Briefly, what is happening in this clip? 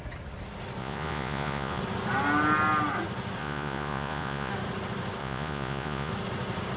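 Cattle mooing.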